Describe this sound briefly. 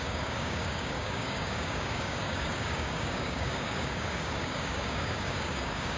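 Cascading waterfall tumbling down a rocky gorge: a steady, even rush of falling water.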